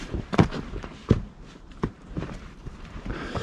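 Footsteps through dense leafy undergrowth, a handful of irregular steps with plants brushing and rustling against the legs.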